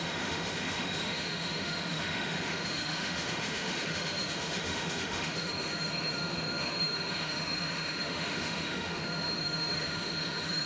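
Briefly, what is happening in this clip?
Union Pacific 844, a 4-8-4 steam locomotive standing still, venting steam with a steady loud hiss and a high steady whine over it.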